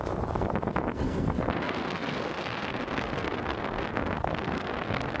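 Wind buffeting the microphone on the deck of a sailing yacht under sail at about 18 knots, mixed with the rush of water along the hull. The hiss grows brighter about one and a half seconds in.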